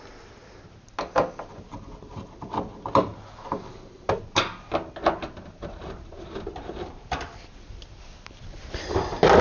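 Hand screwdriver turning out screws from the sheet-metal heater cover on the back of a tumble dryer: irregular small clicks and scrapes of metal on metal, a little louder near the end.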